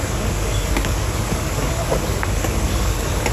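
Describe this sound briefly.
Steady hiss of rain falling outdoors over a low rumble, with a few faint scattered ticks.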